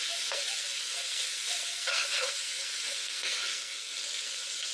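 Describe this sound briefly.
Chopped onion and grated garlic sizzling as they sauté in vegetable oil in an aluminium pot, with a metal spoon clicking and scraping against the pan as it stirs.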